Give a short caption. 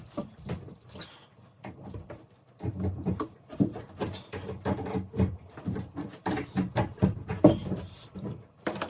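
Irregular clicks, taps and scraping of pliers and brass plumbing fittings being worked by hand, as threaded connection nuts on a shower diverter valve's SharkBite fittings are loosened.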